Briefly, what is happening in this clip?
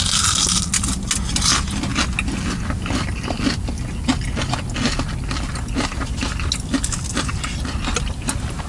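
Close-up mouth sounds of people biting and chewing crispy fried chicken wings: scattered small crunches and wet clicks.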